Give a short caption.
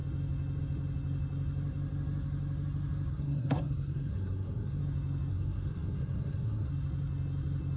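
A vehicle engine running steadily at idle, a low even hum.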